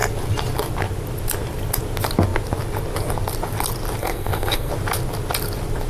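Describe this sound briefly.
Chewing and crunchy bites of a deep-fried momo, an irregular stream of crackles and mouth clicks, with occasional clicks of metal chopsticks against the plate.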